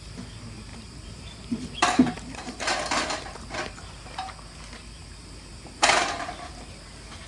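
A dog crunching raw fish bones. There are a few sharp crunches: one about two seconds in, a quick cluster a second later, and a loud one near the end, with light clicks of bone between.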